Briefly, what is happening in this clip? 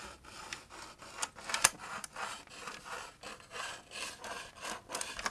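Scratching and rubbing on a small box in quick, dense strokes.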